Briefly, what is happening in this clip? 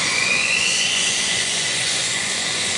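Fighter jet engines idling as F-16s taxi: a steady high whine over a rushing hiss.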